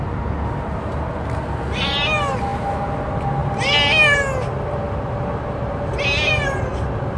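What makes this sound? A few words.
cat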